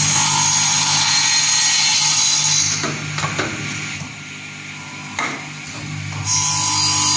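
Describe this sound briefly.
Automatic circular-saw cut-off machine cutting wooden blocks to length: the electric motor hums steadily while the blade makes three long cutting passes through the wood. Between cuts there are quieter gaps with a few short clacks.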